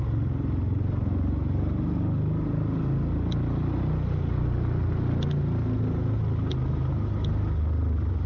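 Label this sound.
motorcycle engine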